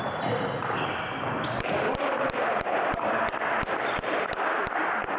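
Table tennis ball bounced over and over in an even rhythm, about three sharp clicks a second for some four seconds, over the steady background noise of a sports hall.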